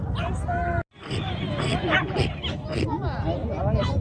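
Young children's voices, several at once, chattering and squealing in high calls without clear words. The sound cuts out completely for a moment about a second in.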